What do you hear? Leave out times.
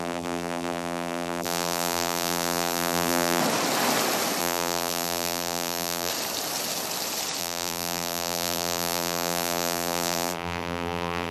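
Sea water lapping on a rocky shore: a steady wash of water noise.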